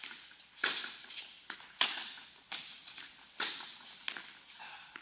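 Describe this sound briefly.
Tennis ball being struck by rackets and bouncing on an indoor court: a string of sharp pops, about a dozen, each with a short echo off the hall's walls.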